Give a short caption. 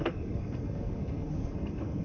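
Metro station escalator running, a steady low mechanical rumble with a few scattered sharp clicks.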